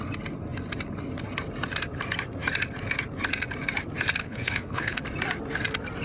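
Electric vehicle winch pulling its steel cable under load through the rigging, with rapid irregular metallic clicking and rattling over a faint steady hum; the clicking is densest in the middle of the stretch.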